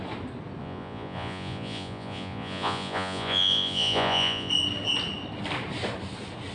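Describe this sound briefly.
Wallpaper backing being soaked with water by hand from a bucket so it can be stripped: irregular wet rubbing and wiping strokes on the wall.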